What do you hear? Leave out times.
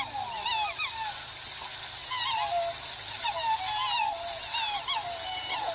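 Black swans calling: many short, squeaky notes that bend in pitch, overlapping in irregular clusters, over a steady high hiss.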